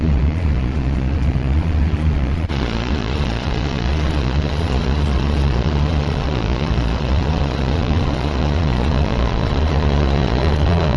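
Steady outdoor city traffic noise. From about two and a half seconds in, a tram approaches along its track and grows louder toward the end as it draws close.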